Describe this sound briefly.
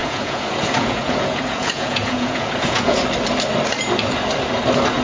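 ADR LAB8501 deposit-label labelling machine running: its conveyor and drives make a steady mechanical hum, broken by frequent irregular clicks and knocks of aluminium cans bumping along the conveyor and past the labelling head.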